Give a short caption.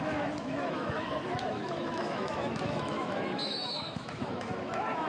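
Many voices of players and spectators shouting and chattering at a volleyball match, with scattered thuds of a ball bouncing on the court.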